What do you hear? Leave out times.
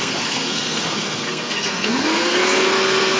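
Car fire burning with a steady rushing noise and light crackling.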